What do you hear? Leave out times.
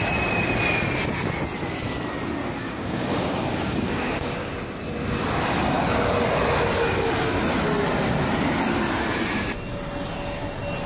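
Airliners passing low overhead on approach, in a string of short clips.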